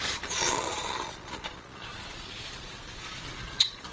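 A person eating close to the microphone makes a breathy slurp through the lips lasting about a second near the start. Softer mouth sounds follow, and a sharp click comes near the end.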